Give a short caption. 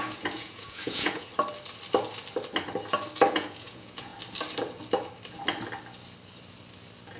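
Onion, garlic and shallot pieces sizzling in oil in a stainless steel pan while being stirred, with a utensil knocking and scraping on the metal in frequent sharp clicks.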